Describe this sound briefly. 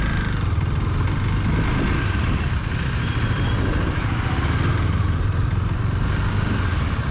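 KTM Duke 390's single-cylinder engine running as the motorcycle rides on and picks up speed.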